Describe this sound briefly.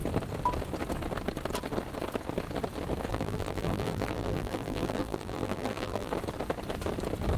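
Rain falling steadily on a tarp overhead, an even hiss of drops on the fabric.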